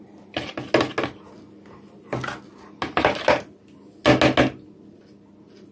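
A metal spoon knocking and scraping against a plastic mixing bowl while sour cream is scooped into egg batter, in four short clusters of taps, the loudest near the end.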